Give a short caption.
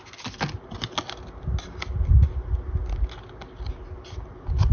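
Small jewelry packaging being handled: clear plastic sleeves crinkling, with scattered light clicks and taps and a few dull bumps as earrings and cards are picked up and set down.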